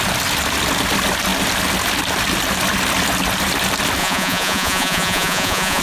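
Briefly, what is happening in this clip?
Water pouring over the low steps of a concrete cascade channel, a steady even rush of splashing water.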